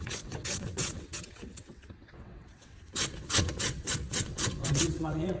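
Hand ratchet with a hex-bit socket clicking as it turns the guide pin bolt of a BMW F30's Bosch front brake caliper. Quick clicks, about five a second, come in two runs with a short pause between.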